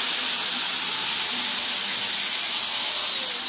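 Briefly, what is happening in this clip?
Electric air pump blowing a steady hiss of air through a corrugated hose into the inflatable bulwark tube of a PVC boat.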